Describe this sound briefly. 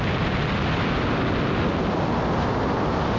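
Loud, steady rush of freefall wind blasting over the microphone of a camera falling with skydivers.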